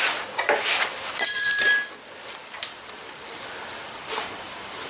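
A few light clicks of hand tools, then a metal wrench strikes metal and gives one loud, high, bell-like ring that holds for about half a second and dies away. Faint tool clicks follow.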